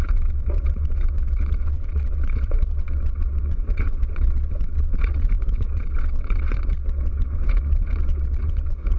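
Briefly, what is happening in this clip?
Steady wind rumble on a bike-mounted action camera riding a rough dirt and gravel track, with tyre noise over the stones and short knocks and rattles from bumps.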